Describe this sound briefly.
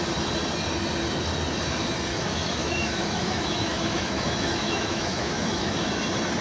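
Freight train of tank cars and hoppers rolling through a road crossing: a loud, steady rush of wheels on rail.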